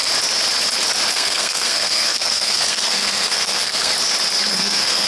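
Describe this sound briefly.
Rain pattering on the river, with a steady high-pitched insect drone that pulses slightly, typical of a tropical rainforest.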